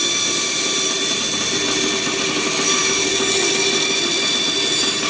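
Bandsaw running with a steady whine, its blade cutting a tight curve through plywood along a row of relief cuts so the waste pieces between them break away.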